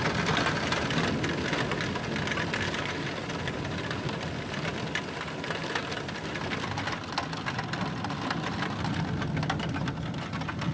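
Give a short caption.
Steady rain during a thunderstorm, with scattered sharp drop ticks.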